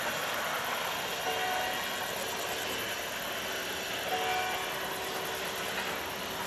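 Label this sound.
steam locomotive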